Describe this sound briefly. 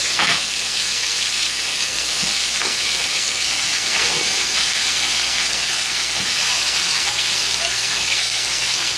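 Breaded chicken pieces frying in hot oil in a skillet: a steady sizzle.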